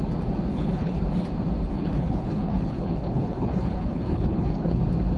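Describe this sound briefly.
Steady low rumble inside a jet airliner's cabin as it taxis after landing, its engines running.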